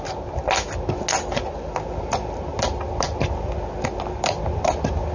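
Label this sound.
slime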